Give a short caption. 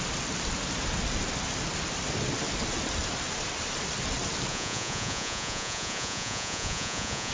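Heavy rain falling in a steady hiss, with thunder.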